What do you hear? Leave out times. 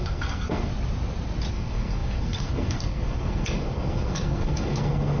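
Handling noises of camp gear on concrete.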